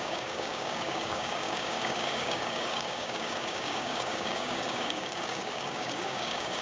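Chicken tocino pieces simmering in their sweet sauce in a frying pan: a steady sizzling hiss with scattered small pops.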